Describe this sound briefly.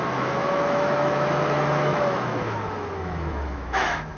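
Nissan pickup's engine revving hard while its rear wheels spin in soft sand, stuck.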